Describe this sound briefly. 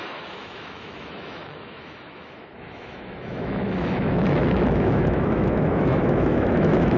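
Rocket launch roar.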